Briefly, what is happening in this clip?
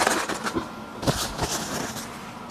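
Close-miked chewing of watermelon.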